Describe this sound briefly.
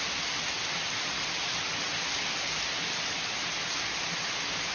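Heavy rain pouring down onto an asphalt car park, a steady, dense hiss that neither builds nor eases.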